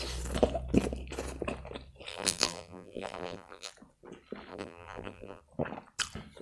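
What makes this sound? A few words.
slurping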